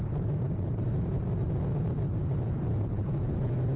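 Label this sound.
rumble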